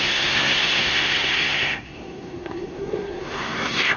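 A long draw on a vape, a rebuildable dripping atomizer on a mechanical 20700 mod: a steady hiss of air pulled through the atomizer's airflow as the coils fire, stopping about two seconds in. A soft exhale begins near the end.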